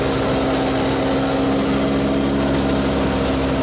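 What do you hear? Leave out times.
Batala wheat thresher running, driven through a PTO shaft by a New Holland Fiat 480 diesel tractor: a loud, steady machine hum.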